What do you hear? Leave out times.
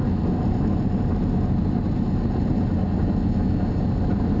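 Diamond DA-20 light aircraft's piston engine and propeller running steadily, heard from inside the cockpit as a loud, even drone.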